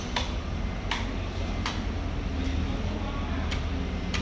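Knife blades cutting into a bluefin tuna's head, giving five sharp clicks, three about ¾ s apart and then two more near the end, over a steady low hum.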